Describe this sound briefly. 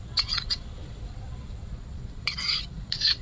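A metal spoon scraping and clinking against a bowl and plate in about six short, separate strokes while red sauce is spooned onto puris, over a low, steady hum.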